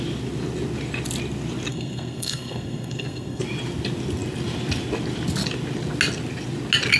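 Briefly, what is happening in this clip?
Someone chewing a bacon, egg and cheese omelette.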